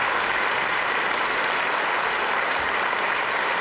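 A large audience applauding, many hands clapping at a steady level.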